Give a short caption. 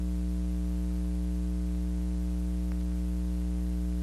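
Steady electrical mains hum with a light hiss, the background noise of a silent film transfer.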